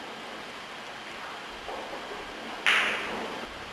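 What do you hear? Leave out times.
Hush of a pool tournament hall.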